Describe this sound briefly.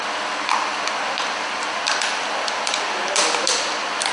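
Scattered light clicks and taps of hard clear plastic, about nine in all and irregularly spaced, as the halves of a cable-splice resin mould are handled and pressed into place around a wire joint.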